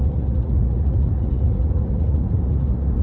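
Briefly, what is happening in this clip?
Car driving at road speed: steady low rumble of tyres on the road and the engine.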